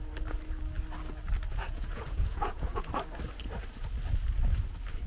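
A giant schnauzer breathing and moving close to the microphone, with quick, short, repeated sounds clustered in the middle, over footsteps on a dirt trail. Wind rumbles low on the microphone throughout.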